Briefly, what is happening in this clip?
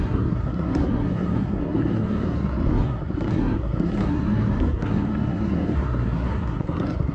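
Dirt bike engine running continuously as the bike is ridden, its pitch rising and falling with the throttle, with scattered clattering knocks from the bike.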